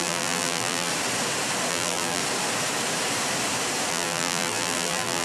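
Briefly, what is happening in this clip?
A waterfall pouring down a rock chute into a rocky pool: a loud, steady rush of falling water.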